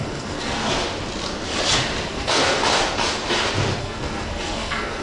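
Pen strokes on an interactive whiteboard while writing: a few short scratchy strokes over a faint room hiss, the strongest cluster about two and a half to three seconds in.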